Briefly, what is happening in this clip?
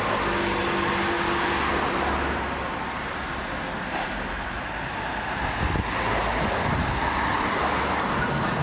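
Electric trams passing close along street track: a steady rumble of wheels on rails and traction drive.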